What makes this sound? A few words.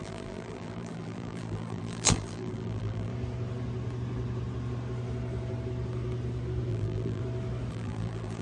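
refrigerator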